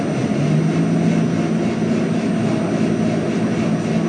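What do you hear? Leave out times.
R68 subway car running through the tunnel, heard from inside the car: a steady rumble from the wheels and running gear.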